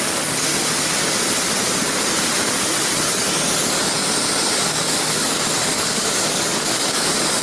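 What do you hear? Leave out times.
BK-117 twin-turbine helicopter running on the ground with its rotors turning: a steady, loud rush of turbine and rotor noise.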